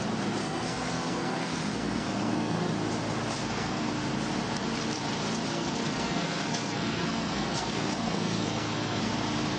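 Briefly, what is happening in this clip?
Rotopress rear-loading garbage truck running steadily at raised engine speed while its compaction drive works, with a few faint knocks as bin bags land in the rear hopper.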